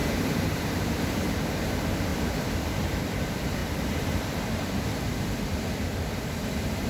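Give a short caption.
Rough sea.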